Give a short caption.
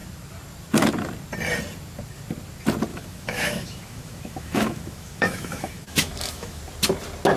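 A blade chopping on a wooden board.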